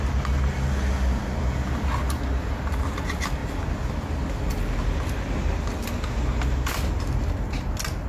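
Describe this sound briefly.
Scattered light clicks and taps of a plastic pry tool and fingertips working the ribbon-cable connectors on a laptop motherboard, over a steady low rumble.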